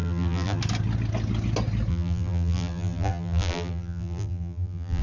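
1970 Buick Riviera's 455 V8 idling with a lumpy exhaust note while the driver's door latch clicks open, the door is shut with a knock about three and a half seconds in, and about five seconds in the engine note turns louder and deeper.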